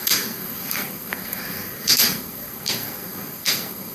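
Small wooden fence pieces set down one after another on a cardboard game board, giving a few light, sharp clicks; the one about two seconds in is the loudest.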